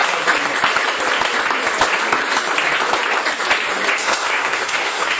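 Small crowd applauding with dense, steady clapping.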